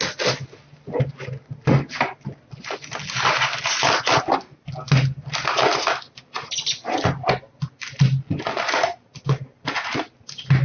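Plastic shrink-wrap being torn off a cardboard hobby box of hockey cards, then the box flap opened and the foil packs handled: a faint, irregular run of crinkling and tearing rustles.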